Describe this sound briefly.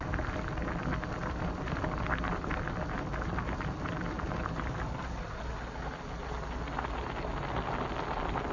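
Water at a rolling boil in a glass electric kettle: a steady bubbling rumble.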